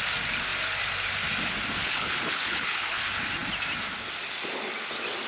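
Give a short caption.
Massey Ferguson 390 tractor running steadily at a distance while pulling a rotary hay rake, with a low engine hum under a steady hiss.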